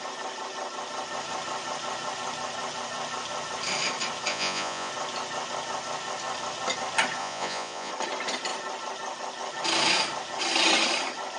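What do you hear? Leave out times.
Craftsman Model 103 belt-driven wood lathe running with a steady motor and belt hum.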